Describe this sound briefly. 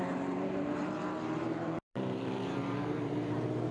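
Several FJ1600 formula cars accelerating hard past the trackside, their Subaru flat-four engines overlapping, each pitch climbing as the cars pull through the gears.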